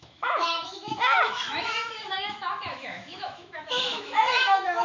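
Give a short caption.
Children's high-pitched voices calling out as they play.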